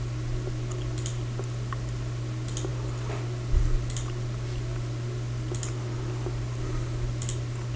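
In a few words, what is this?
computer mouse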